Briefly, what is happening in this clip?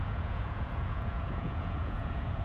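Airbus A350's Rolls-Royce Trent XWB turbofans at taxi power: a steady jet rumble with a whining fan tone that slowly fades as the aircraft taxis past.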